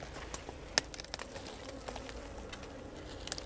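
Light scattered crackles and clicks of dry bark and brush being handled and stepped on at a pine trunk, with one sharper click about half a second in.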